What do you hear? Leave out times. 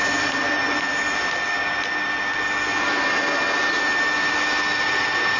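Electric winch motor running steadily as the drum winds on steel wire rope, with a steady high tone and a few sharp clicks.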